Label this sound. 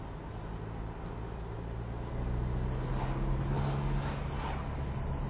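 car engine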